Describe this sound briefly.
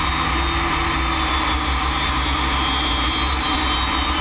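BAC Strikemaster's Rolls-Royce Viper turbojet running steadily, heard from inside the cockpit: a loud rushing noise with whining tones that drift slowly up and down in pitch.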